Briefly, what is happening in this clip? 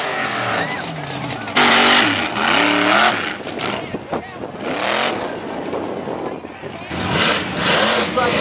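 Lifted off-road mud trucks with big tyres revving hard over and over, the engine pitch repeatedly climbing and falling, with loud rushing surges as they power through loose dirt.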